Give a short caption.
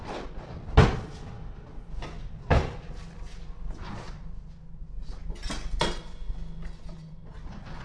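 Kitchen cupboard doors and drawers yanked open and banged shut in a hurried search, a rapid, irregular run of knocks and clatters with several loud bangs. A low steady hum runs underneath.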